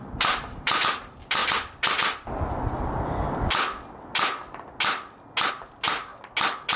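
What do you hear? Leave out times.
Umbrella Armory ARP-9 airsoft electric gun with a DSG (dual sector gear) gearbox firing.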